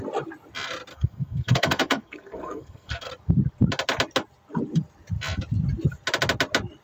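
Spinning fishing reel clicking in several short bursts of rapid ticks, irregularly spaced, with low buffeting on the microphone between them.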